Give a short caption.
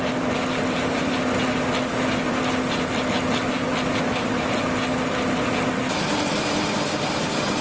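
Combine harvester fitted with a Shelbourne Reynolds RSD stripper header, running: a steady engine and machinery drone.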